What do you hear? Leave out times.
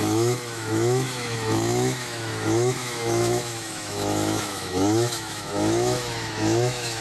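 Petrol brush cutter with a string trimmer head cutting dense brush.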